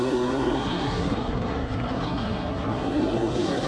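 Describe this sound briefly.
Two-stroke engine of a 2024 KTM 300 XC-W dirt bike with an Akrapovic slip-on exhaust, ridden hard, its revs rising and falling again and again as the throttle is worked on and off.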